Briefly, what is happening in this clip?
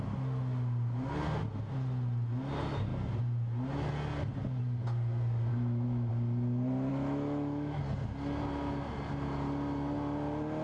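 A Seat Leon Supercopa race car's turbocharged four-cylinder engine, heard from inside the cabin. It climbs hard through several quick upshifts, holds high.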